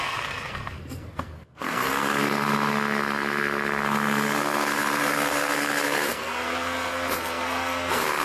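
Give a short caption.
Corded electric rotary hammer in chisel-only mode (hammering without rotation), its chisel bit breaking up a chunk of concrete. It runs in bursts.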